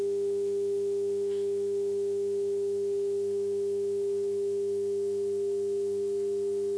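A steady 400 Hz pure sine tone played from a test sound file. It holds one unchanging pitch and cuts off abruptly at the end.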